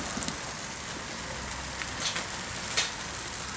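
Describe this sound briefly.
Ribeye steaks sizzling over the grill's flames.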